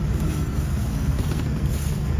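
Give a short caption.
Steady low rumble of a Boeing 787-9 airliner's cabin, heard from a passenger seat.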